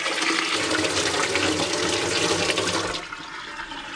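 Tap water pouring from a faucet into a saucepan of boiled chicken necks in a stainless-steel sink, cooling them. The rush of water cuts off about three seconds in, leaving quieter splashing as the pan is tipped to drain.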